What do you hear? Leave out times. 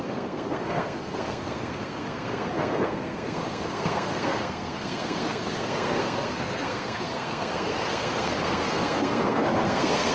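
Ocean surf washing onto the beach, with wind buffeting the microphone.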